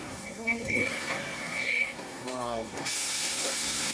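Island Line class 483 electric train, former London Underground 1938 tube stock, coming to a stop with a high, steady squeal as it slows. About three seconds in, a sudden loud hiss of compressed air comes as the air-operated doors open.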